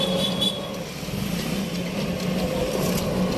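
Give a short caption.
Riding in an open-sided rickshaw through city traffic: steady road and motor noise, with short horn toots from traffic a few times.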